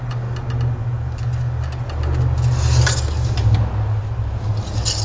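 Engine oil dipstick being handled and drawn from its metal tube: light clicks and two short metallic scrapes, one about two and a half seconds in and one near the end, over a steady low hum.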